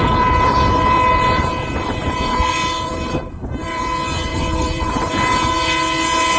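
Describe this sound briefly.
Indian Railways diesel locomotive's horn blown in three long blasts.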